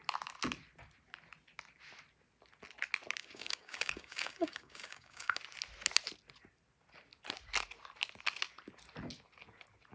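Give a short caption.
A child chewing sour candy close to the microphone.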